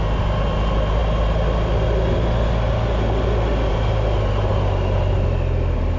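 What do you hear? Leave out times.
An off-road vehicle's engine running as it drives along a dirt track. The engine note rises and falls with speed.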